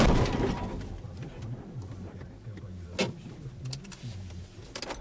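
Car-to-car collision heard from inside the dashcam car: one loud impact just after the start, fading over about a second. A sharp click follows about three seconds in, over a steady low engine hum.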